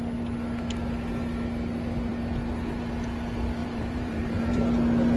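Outdoor HVAC condensing unit running: a steady electrical hum over low fan and air noise, getting louder about four and a half seconds in.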